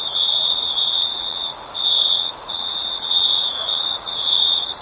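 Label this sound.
cricket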